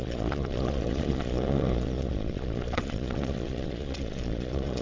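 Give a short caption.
Mountain bike riding down a dirt and gravel trail: tyres crunching on gravel.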